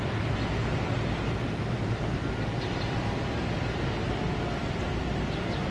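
Steady low rumble with a hiss over it from a large container ship passing close by on the river.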